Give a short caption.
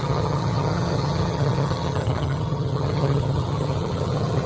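John Deere 350D LC excavator's diesel engine running steadily under hydraulic load as the boom and bucket are worked, with a few sharp clanks scattered through.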